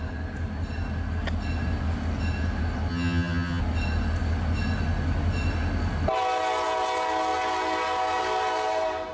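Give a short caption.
Freight train led by a GP38-2 and GP40-2 pair, its diesel horn sounding several notes at once.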